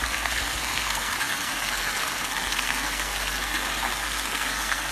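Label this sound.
waterfall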